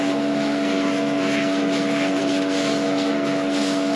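Small electric fan running with a steady hum, left on overnight in a truck-cap camper to keep condensation down.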